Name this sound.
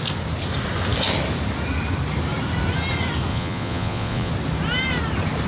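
cat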